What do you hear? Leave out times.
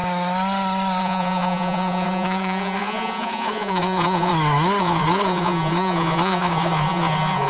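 Two-stroke chainsaw running at high revs, cutting into anjili (wild jack) wood.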